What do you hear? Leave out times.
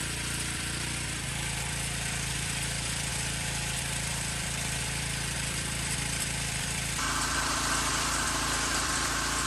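Engine-driven pressure washer running steadily, with the hiss of the water jet from the spray wand over the engine hum.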